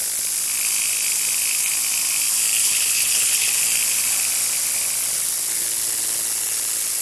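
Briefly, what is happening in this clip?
Car's rotary engine running at a steady cruise with light throttle, a steady hum and hiss.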